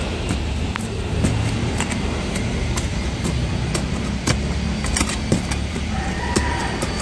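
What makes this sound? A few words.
rooster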